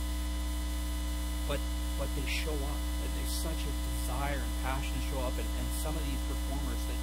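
Steady, low electrical mains hum, with faint, indistinct speech coming through now and then.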